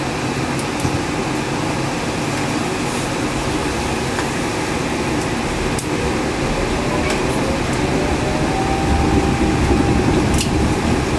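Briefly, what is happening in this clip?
Inside a Yurikamome 7300 series rubber-tyred automated train: steady running and ventilation noise.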